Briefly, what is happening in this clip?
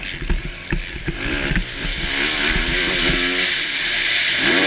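Motocross dirt bike engine revving up and falling back again and again as the throttle is worked through corners and straights, heard from the rider's helmet.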